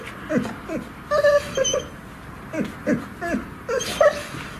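Labrador retriever whining: a run of short, high, bending whimpers, several a second, with a brief pause about halfway through.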